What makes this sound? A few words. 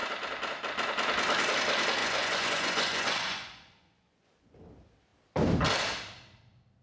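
wooden clappers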